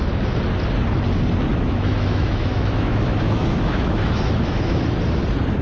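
Honda Talon side-by-side's parallel-twin engine running steadily, under a loud, even rushing noise.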